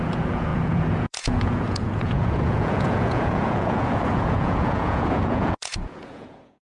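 City street traffic ambience: a steady wash of road noise with a car engine hum, breaking off abruptly twice and fading to silence near the end.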